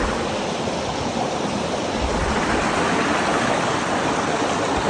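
Shallow mountain creek running over rocks: a steady rush of water, with a few faint low bumps.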